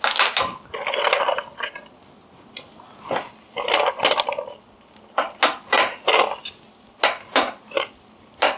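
Whole clams dropped one at a time into a stainless steel sauté pan of chili sauce. Their shells land with a long string of sharp clicks and knocks at an uneven pace.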